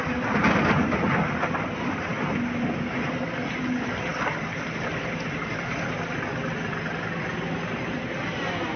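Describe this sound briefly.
SANY excavator's diesel engine and hydraulics running steadily under load, with a hydraulic whine that rises and falls as the arm moves.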